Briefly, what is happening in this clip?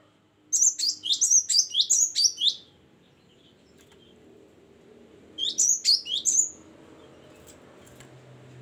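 Cinereous tit singing in loud runs of rapidly repeated high, sharp notes.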